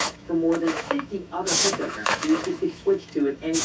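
Short hisses from an aerosol can of electrical contact cleaner sprayed through its straw, three brief bursts with the loudest near the middle and near the end, over a quiet voice.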